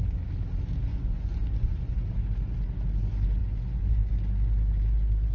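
Motor vehicle driving, a steady low rumble of engine and road noise that grows slightly louder toward the end.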